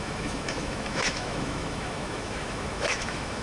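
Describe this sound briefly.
Golf clubs striking balls on a practice tee: sharp clicks, three louder strikes and several fainter ones between them, over a low tape hiss.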